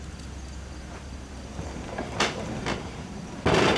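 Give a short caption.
Wooden knocking and clatter of sawmill slab wood coming down a steel roller conveyor onto a slab pile.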